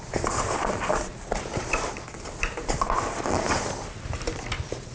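Soft handling noise of a webbing harness strap being fed through a plastic cam lock under a seat: scattered light clicks and rustling, busiest in the middle, with one sharper click a little past halfway.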